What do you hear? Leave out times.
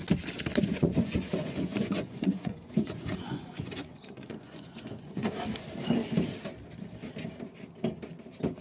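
Handling noise inside a car door: the foam door membrane rustling, crackling and squeaking as an arm pushes in behind it to place a sound-deadening pad, in irregular bursts.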